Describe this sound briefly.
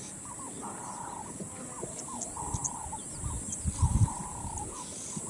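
Wild animal calls.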